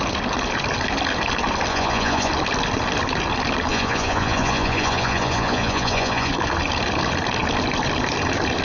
Frauenplan, Weimar, Deutschland - fountain and distant drone
Weimar, small fountain at Frauenplan square. Also a distant drone of unclear origin can be heard.
(Sony PCM D50)
Weimar, Germany, 27 January 2016